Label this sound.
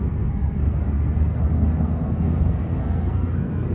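truck engine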